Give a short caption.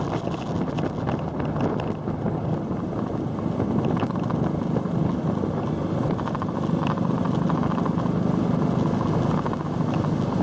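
Motorcycle engine running at a steady cruising pitch, heard from on board with wind rushing over the microphone.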